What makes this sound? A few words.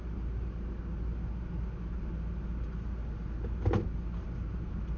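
car road noise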